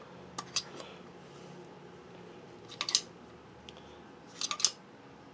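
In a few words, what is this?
locking hub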